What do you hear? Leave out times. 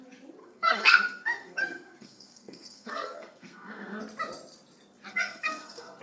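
Puppies barking and yipping as they play, short barks coming at irregular intervals.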